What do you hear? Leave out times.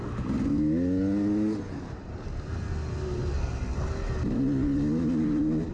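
Yamaha YZ250X two-stroke dirt bike engine heard from on the bike while riding. It revs up in repeated rising sweeps, dropping back between gear changes and throttle blips.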